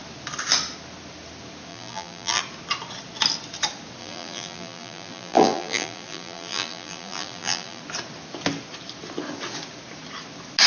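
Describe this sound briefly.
Mouth noises of someone biting and chewing a raw garlic clove: scattered short, crisp crunches and clicks.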